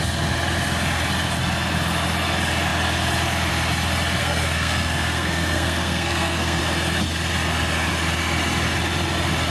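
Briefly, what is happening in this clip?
Massey Ferguson 375 tractor's four-cylinder diesel engine running steadily under heavy load, pulling a heavily loaded sugarcane trolley hard enough that the front wheels lift.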